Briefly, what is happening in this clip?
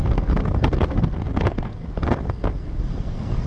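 Wind on the microphone.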